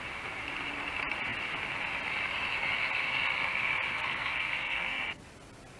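Model train running on the layout's track: a steady whirring hiss that grows louder, then cuts off abruptly about five seconds in, leaving only faint hiss.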